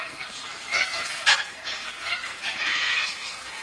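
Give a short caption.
A flock of little corellas calling.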